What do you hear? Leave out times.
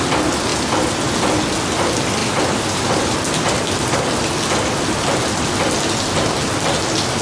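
Steady rain falling: an even hiss with many single drop hits scattered through it.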